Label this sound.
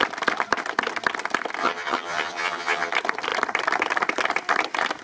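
applause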